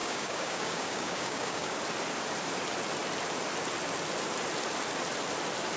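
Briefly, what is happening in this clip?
Steady rain falling: an even, unbroken hiss with no thunder.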